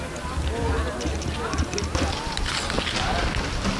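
Metal spoon clicking and scraping against a plastic bowl as eggs are whisked with chopped vegetables, with a run of sharp clicks in the second half.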